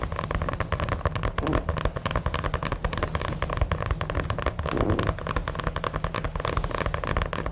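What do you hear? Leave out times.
Close-miked, dense crackling rustle of a satin robe and a cloth cap being handled and pulled onto the head. The small crackles run on continuously without a pause.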